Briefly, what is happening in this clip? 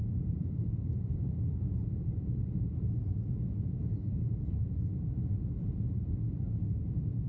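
Steady low rumble of jet engines and rushing air heard inside the cabin of a Boeing 737 climbing after takeoff.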